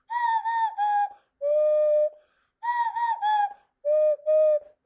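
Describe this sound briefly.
A short tune performed in clear, whistle-like notes, moving up and down in pitch, with several notes repeated in quick groups of two or three.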